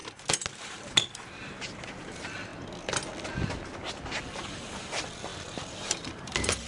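BMX bike ridden on a concrete skatepark: tyres rolling on concrete with several sharp knocks and clacks of the bike landing and striking the ground, the loudest cluster near the end.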